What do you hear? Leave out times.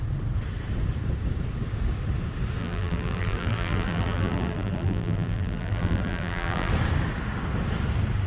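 A vehicle driving along a street: a steady low engine drone with wind buffeting the microphone. Road noise swells now and then.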